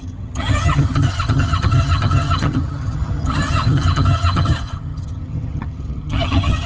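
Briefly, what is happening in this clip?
A sport quad's electric starter cranking the engine in five short attempts, four in quick succession and a fifth after a long pause, without the engine catching. The engine will not start, a fault the rider is trying to trace: out of fuel, a flat battery or a dead fuel pump.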